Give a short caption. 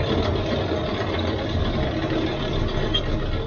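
Hand-operated boat trailer winch clattering with a fast run of ratchet clicks as its line is pulled out to raise the mast.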